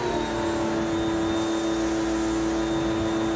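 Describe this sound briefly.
Small electric pressure washer's motor and pump starting up with a rising whine and running steadily while the lance sprays water.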